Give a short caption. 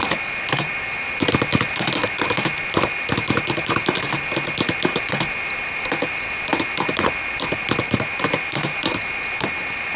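Typing on a laptop keyboard with very long fingernails.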